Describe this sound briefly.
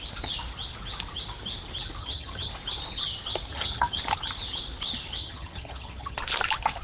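Water splashing and sloshing in a shallow stream.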